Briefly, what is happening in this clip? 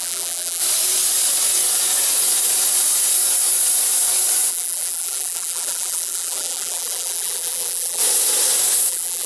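Koike Aronson CNC plasma torch cutting metal plate: the arc and its gas jet make a loud, steady hiss, with a faint steady tone underneath.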